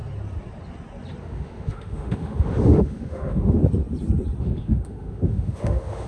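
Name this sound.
voices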